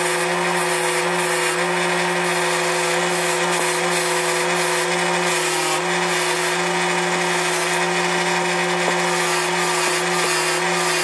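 6-inch BenchTop bench grinder running with a wire wheel, its motor giving a steady hum, while steel screwdriver bit tips are held against the spinning wire brush to scrub the rust off them.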